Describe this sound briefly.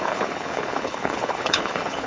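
A steady hiss of pattering noise like rain.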